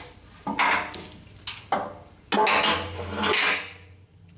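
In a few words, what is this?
nuts and bolts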